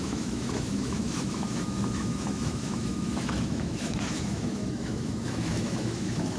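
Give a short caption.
Steady low rumble of equipment and room noise.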